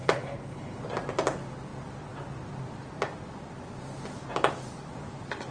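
About six light, sharp clicks and taps, scattered irregularly, from small objects being handled at a table, over a steady low hum.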